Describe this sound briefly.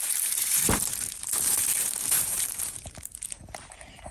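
Cellophane gift wrap crinkling and rustling as a wrapped gift is handled.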